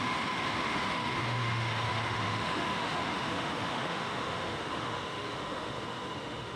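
Atlas 12x48 metal lathe driven by a treadmill DC motor, its chuck spinning near 1,000 RPM and running steadily, then getting gradually quieter as it slows while the speed controller is turned down.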